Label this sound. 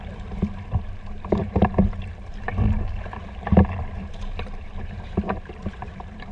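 kayak paddle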